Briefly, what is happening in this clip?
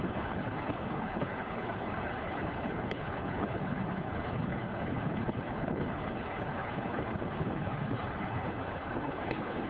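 Wheels and bogie of a 1950s Brossel railcar (SNCB ES401 catenary-service vehicle) running along the track: a steady rumble of wheels on rail and running gear, with four sharp knocks spread through it.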